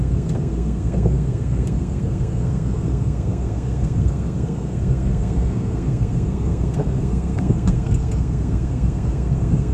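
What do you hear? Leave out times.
Car engine and road noise heard from inside the cabin while driving, steady throughout.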